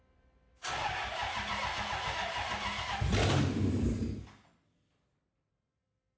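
Starter cranking the Toyota 3UZ-FE V8 for about four seconds, with a louder burst about three and a half seconds in as the engine fires briefly, a "bam bam"; it stops abruptly without running on.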